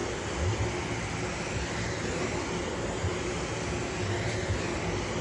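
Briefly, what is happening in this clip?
Carpet-cleaning extraction wand spraying and vacuuming commercial carpet: the extractor's suction runs with a steady roar and hum.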